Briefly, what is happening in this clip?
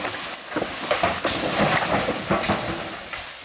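About ten heavy blows struck at the base of a 20 m dead tree to fell it, each a sharp woody knock. After them comes a loud, dense crackling and crashing as the tree falls through the branches.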